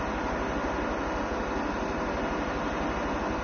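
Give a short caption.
CLAAS Lexion 760 combine harvester's engine running steadily at high revs close by, with a tractor's engine working under load behind it as the combine is pulled forward out of deep mud.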